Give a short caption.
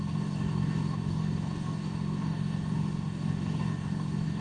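Campagna T-Rex 16SP's BMW 1.6-litre inline-six idling steadily, an even drone with no revving.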